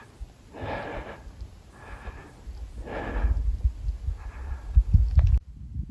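A person breathing hard in the thin air of a high mountain pass: five quick, even breaths about a second apart. A low wind rumble on the microphone builds in the second half, with a knock just before the sound cuts off abruptly near the end.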